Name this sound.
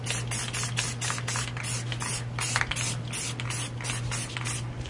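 spray can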